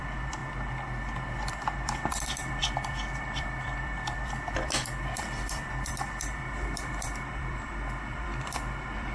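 Scattered light clicks and taps at an uneven pace, with one sharper click about halfway through, over a low steady hum.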